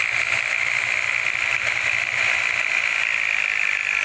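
Steady whirring of a power tool spinning the oil pump of a removed Toyota Avanza 1.3 engine to test whether the pump lifts oil after an engine rebuild.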